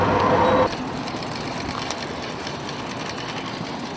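Street noise with passing traffic. A louder steady drone cuts off abruptly about a second in, leaving a quieter, even hum of traffic.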